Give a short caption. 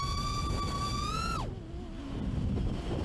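FPV quadcopter's brushless motors and propellers whining, the pitch climbing slowly.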